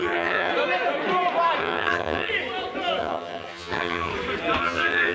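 Several men's voices shouting and chattering over one another: players calling on the pitch and spectators at the rail.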